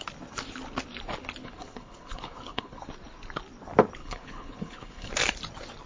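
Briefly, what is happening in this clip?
Eating sounds: crisp fried papad being broken and bitten, a few sharp crunches between quieter chewing, with a sip from a glass.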